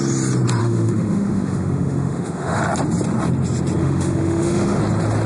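Car engine heard from inside the cabin, accelerating hard: its pitch drops once just after the start, as at a gear change, and climbs steadily again near the end.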